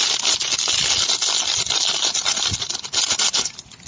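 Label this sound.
spice packet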